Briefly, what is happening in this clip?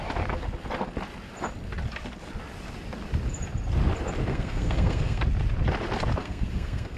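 Wind buffeting the microphone of a mountain bike speeding downhill on a dirt trail, with irregular knocks and rattles as the bike goes over bumps.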